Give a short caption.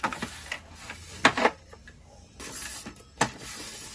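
Small plastic desk items being handled: irregular sharp clicks and knocks as things are picked up and set down and a small plastic organizer drawer is pulled open.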